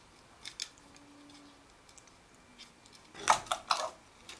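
African grey parrot imitating the sound of bubbles with short popping clicks: a couple near the start, then a quick run of louder pops about three and a half seconds in and a few more near the end.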